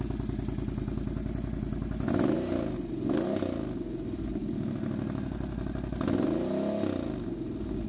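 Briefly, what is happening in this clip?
Can-Am Outlander 800R ATV's V-twin engine through an HMF slip-on exhaust, loud and idling steadily.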